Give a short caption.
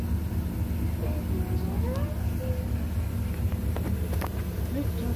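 Leyland Panther bus's rear-mounted diesel engine running steadily, heard from inside the saloon.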